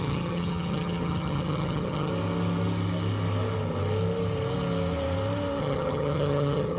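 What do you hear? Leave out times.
Demolition derby car engines revving hard, their pitch rising and falling over and over as the cars accelerate around the dirt arena.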